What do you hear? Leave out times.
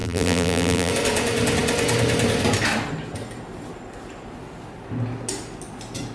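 Industrial single-needle lockstitch sewing machine stitching a seam through trouser fabric.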